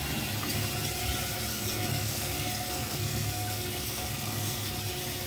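Grain roasting machine running: a steady low motor hum under a continuous hiss of Job's tears and sesame seeds being stirred and roasted in the hot pan.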